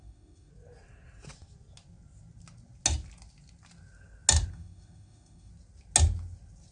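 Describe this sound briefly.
Steady rushing bubble of a pot of water at a rolling boil on a gas stove.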